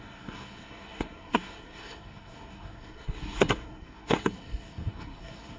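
A few short, sharp knocks and crunches at uneven intervals, the loudest two close pairs a little past the middle, over a faint steady hiss.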